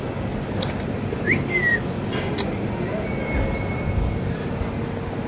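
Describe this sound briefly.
Young kitten meowing.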